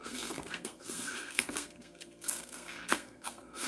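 Biting and chewing on soy-marinated raw crab, the shell and legs crunching and cracking in a run of short bursts with a few sharp clicks.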